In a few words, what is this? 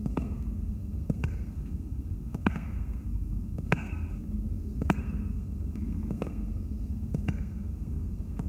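footsteps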